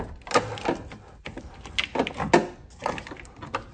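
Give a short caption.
Irregular clicks, knocks and scraping as a rusted steel heater hose coolant pipe is worked and twisted out of a 2004 Dodge Stratus engine bay. The corroded pipe is breaking apart as it comes out.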